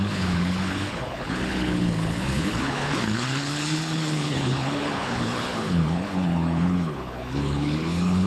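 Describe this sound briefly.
Off-road 4x4's engine revving hard, its pitch rising and falling over and over, over a continuous rushing noise.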